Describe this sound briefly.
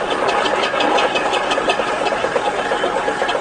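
Steam traction engines driving past one after another, running with a fast, even mechanical clatter.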